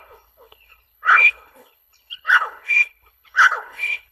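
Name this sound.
francolin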